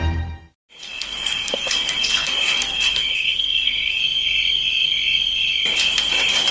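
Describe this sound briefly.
Crickets trilling steadily in a night-time ambience, with a few soft clicks scattered through it.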